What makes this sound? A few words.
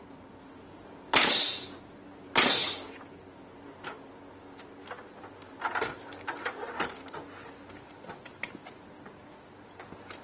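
nail gun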